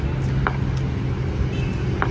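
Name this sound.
knocks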